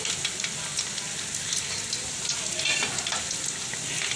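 Bread pakoras deep-frying in a kadhai of hot oil on low heat: a steady sizzle with many small crackling pops as they slowly crisp.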